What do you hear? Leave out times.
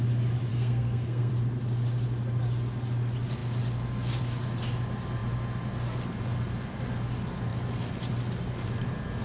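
A steady low mechanical hum runs throughout, with a few short clicks and rustles from tongs and a plastic bag.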